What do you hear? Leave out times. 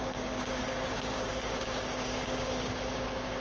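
Diesel engines of railway track maintenance machines (a Plasser & Theurer Unimat tamper and a yellow track machine) running steadily: an even hum with a constant pitched drone.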